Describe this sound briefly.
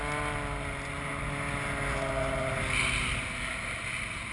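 A propeller airplane's engine drones over steady wind rush on the camera microphone, its pitch wavering as it passes.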